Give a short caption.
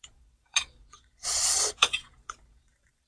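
A person eating spicy food with her hands.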